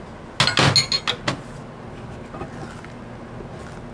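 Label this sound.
kitchen utensils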